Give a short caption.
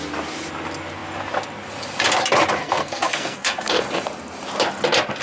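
Cutters snipping through a refrigerator's aluminum evaporator tubing and fins.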